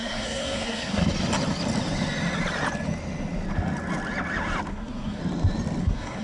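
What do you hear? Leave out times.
Electric radio-controlled truck driving, its motor whining in short rising and falling bursts over a steady hiss.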